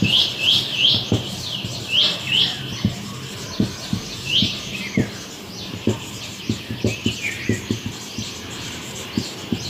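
Felt-tip marker squeaking on chart paper as words are written, faint quick squeaks in short groups, with soft ticks of the tip against the paper.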